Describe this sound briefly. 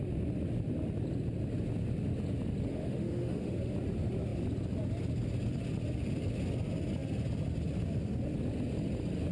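Motorcycle engines running at low parade speed, the rider's own Yamaha XJ among a column of bikes, with a heavy low rumble on the helmet camera's microphone.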